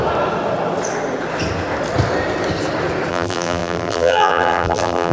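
Table tennis ball clicking off bats and table during a doubles rally, sharp short strikes spread through the hall's ambience. A brief voice is heard near the end.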